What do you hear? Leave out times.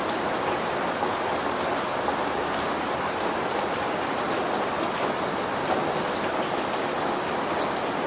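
Steady rain falling, an even hiss with scattered louder drops pattering across it.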